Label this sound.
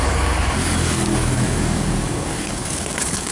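packing tape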